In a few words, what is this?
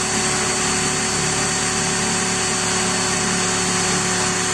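electric drill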